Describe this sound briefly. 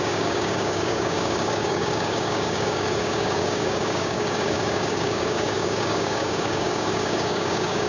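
Jiangdong 8 hp single-cylinder diesel engine running steadily at a constant speed, belt-driving a coffee grinder.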